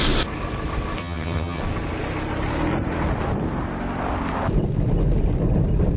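Car engine running, heard from inside the cabin as a low, steady rumble. A louder rushing noise in the first half second cuts off suddenly, and the rumble grows a little stronger near the end.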